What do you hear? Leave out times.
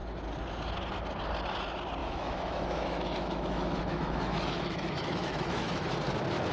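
Diesel train running past, a steady rumble of engine and wheels on rail.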